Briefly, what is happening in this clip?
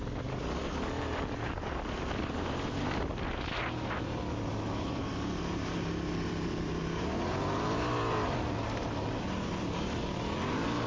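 Honda Transalp 750's parallel-twin engine running under way, its pitch rising and falling with the throttle, over a steady rush of wind and tyre noise, with a few short knocks.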